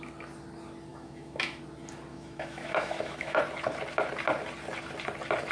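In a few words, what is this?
spoon stirring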